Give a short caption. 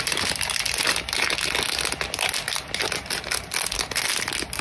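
Clear plastic blister packs of glue-tape runners being handled, crinkled and torn open by hand.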